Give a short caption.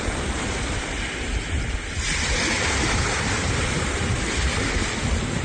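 Small sea waves washing and lapping onto a rocky sand beach.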